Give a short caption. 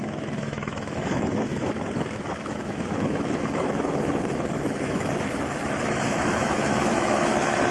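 Firefighting helicopter hovering low with its water bucket slung beneath.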